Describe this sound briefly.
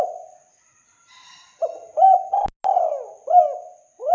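Spotted dove cooing.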